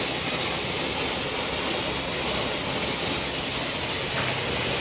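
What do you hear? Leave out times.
'Cocktail Party' ground fountain firework spraying sparks with a loud, steady hiss.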